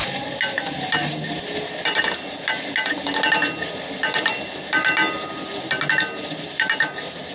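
Julienned carrots being stir-fried in a stainless steel wok with a faint sizzle. Two spatulas, one of them wooden, scrape and knock against the pan at irregular moments, and many knocks leave a short metallic ring.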